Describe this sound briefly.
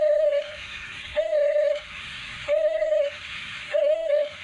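African wild dog (painted wolf) giving its hoo contact call.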